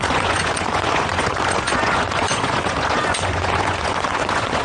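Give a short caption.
Rain falling steadily, a dense patter of fine drops.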